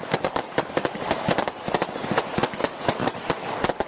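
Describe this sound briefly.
Two Cafferata 'Tornado Power' fireworks fired together: a rapid, dense run of shots and bursts with crackle.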